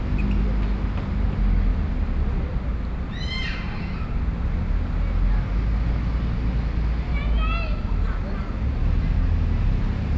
Kids in the park, Discharge (Gas barrel), Clammy cloudy, Binaural recordings, Zoom H4n+ Soundman OKM II